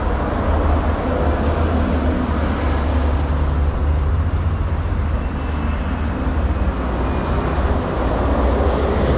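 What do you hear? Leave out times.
Steady city street traffic noise: passing cars with a low rumble.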